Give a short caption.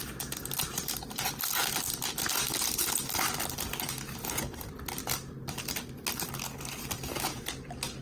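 Foil wrapper of a Topps 2022 Series 2 baseball card pack crinkling and crackling as it is torn open and handled by hand.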